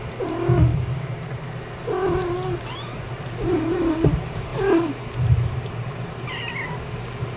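Domestic cats giving about five short meows and chirps, most of them low, with one higher squeak near the end, among soft thumps of play.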